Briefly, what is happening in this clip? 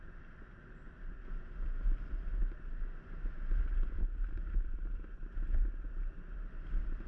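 Wind buffeting an action camera's microphone and mountain bike tyres rumbling over a dirt trail on a fast downhill run.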